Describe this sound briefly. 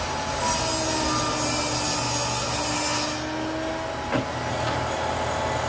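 Benchtop table saw cutting red oak flooring strips, its motor whine dipping in pitch each time the blade takes the load.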